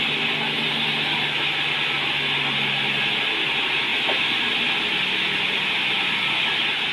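Large log band saw at a sawmill running steadily with a loud, even whir. A lower hum underneath fades out about halfway through.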